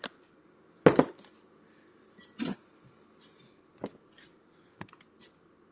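Kitchen things being handled and set down: about five separate knocks and clunks with quiet between, the loudest about half a second in.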